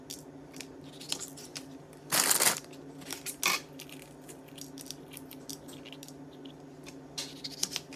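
Kitchen knife cutting mini sweet peppers on a cutting board: scattered light taps of the blade on the board and a crisp crunching cut through the pepper about two and a half seconds in, with a smaller one a second later. A faint steady low hum runs underneath and stops shortly before the end.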